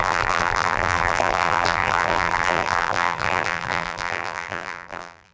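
Audience applauding with dense, overlapping hand claps, loud at first, then dying away and stopping about four and a half seconds in.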